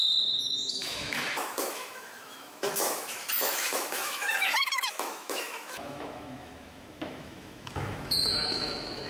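Basketball game sounds in a large gym: the ball bouncing on the hardwood court, scattered knocks and indistinct voices of players, all echoing in the hall.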